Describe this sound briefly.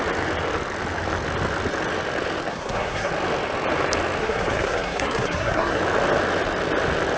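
Fat bike rolling over a packed-snow trail, heard from a camera mounted on the bike: a steady rush of the wide knobby tyre on snow with wind buffeting the microphone.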